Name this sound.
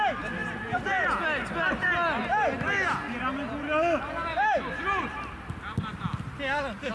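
shouting players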